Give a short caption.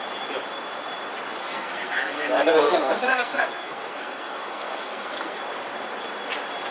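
Open-air ground ambience.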